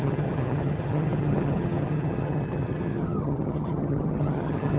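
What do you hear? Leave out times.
Steady rushing noise of a low-flying camera drone's propellers and the wind on its microphone.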